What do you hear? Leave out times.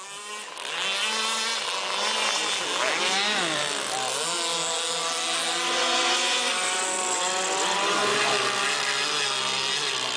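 Two-stroke gas engine of an RC race boat running at high revs, its pitch rising and falling as the boat passes and turns.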